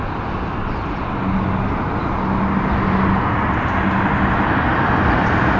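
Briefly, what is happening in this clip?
Outdoor road traffic noise: cars passing on a road, a steady rush that swells and eases.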